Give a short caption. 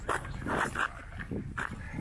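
Standard poodles panting and footsteps crunching over rocky ground.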